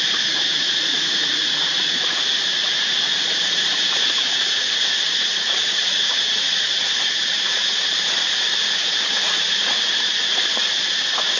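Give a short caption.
Steady, high-pitched drone of chirring insects.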